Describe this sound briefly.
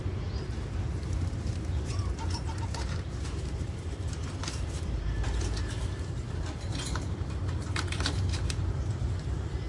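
Rose-ringed parakeet's claws and beak clicking and rattling irregularly on the wire bars of a cage.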